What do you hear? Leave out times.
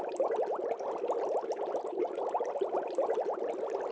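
Continuous aquarium water bubbling: a dense, fine crackle of bubbles that runs steadily without a break.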